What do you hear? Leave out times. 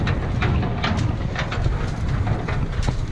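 Wind buffeting the microphone at sea, a dense low rumble throughout.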